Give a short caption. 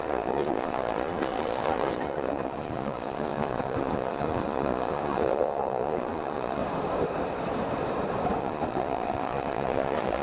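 Passenger train rolling out through station trackwork, heard from an open carriage window: steady wheel and rail noise as it runs over the points.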